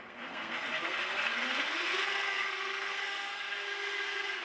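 A 2000 lb winch motor driving a motorised bead roller's rollers through a sprocket, running with a steady mechanical whine. Its pitch rises over the first two seconds as the speed control is turned up, then holds steady, and it stops near the end.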